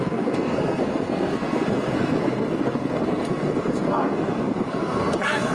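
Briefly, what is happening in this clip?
Steady running noise of a classic car heard from inside the cabin, a constant even rumble and hiss with no changes in speed.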